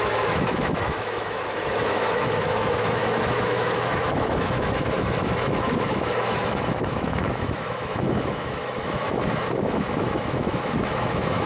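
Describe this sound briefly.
Case 7.5L six-cylinder turbo diesel engine of a Case IH MXM130 tractor running steadily, with a continuous mechanical rattle.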